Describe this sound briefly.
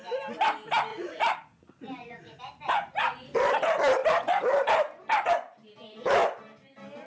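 A dog barking and yowling over and over in loud, pitched calls, with short pauses between runs.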